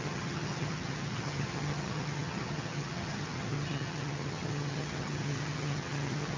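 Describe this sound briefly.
Steady low rumble of a diesel locomotive engine running, under an even hiss.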